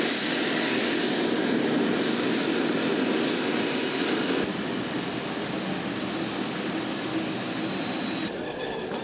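Twin turbofan engines of a business jet taxiing: a steady rushing run with a thin high turbine whine over it. In the second half the whine falls slowly in pitch and the sound is a little quieter.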